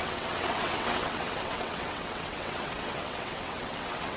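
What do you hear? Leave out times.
Heavy rain falling in strong wind: a steady, dense rush of noise that swells slightly a couple of times.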